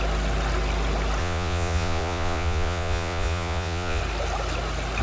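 Water running and trickling steadily over a low, steady hum. Just before the end, steady low tones come in.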